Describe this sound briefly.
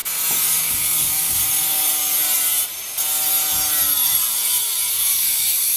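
Handheld angle grinder cutting through a steel-faced EPS sandwich wall panel along a door outline: a loud cutting hiss over the motor's whine.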